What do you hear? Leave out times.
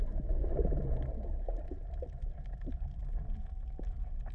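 Underwater sound picked up through an action camera's waterproof housing: a muffled low rumble of moving water, with scattered faint knocks.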